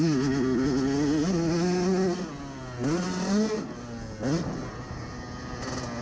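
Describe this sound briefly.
2018 KTM 150 SX two-stroke motocross bike's engine revving hard and dropping off over and over, the pitch climbing, falling back and climbing again as the throttle is opened and shut and the gears change.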